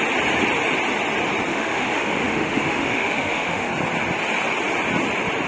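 Small waves breaking and washing up a sandy beach: a steady rush of surf.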